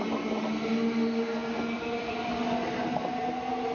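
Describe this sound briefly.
Greater Anglia Class 360 electric multiple unit accelerating away, its traction motors whining in several tones that rise slowly in pitch, over the rumble of wheels on the rails.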